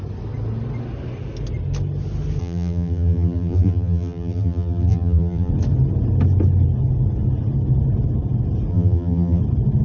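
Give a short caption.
Car interior noise while driving.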